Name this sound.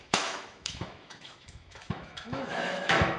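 air rifle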